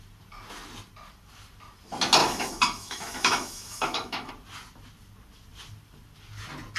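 Kitchen cookware and utensils being handled: a cluster of knocks and clatters about two seconds in, a few single knocks around three and a half and four seconds, and another near the end.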